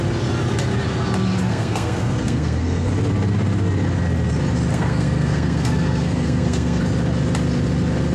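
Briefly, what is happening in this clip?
Cummins NT855 six-cylinder diesel engine of an MCW 302 diesel railcar droning steadily under way, heard from inside the passenger cabin.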